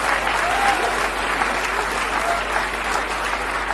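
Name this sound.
audience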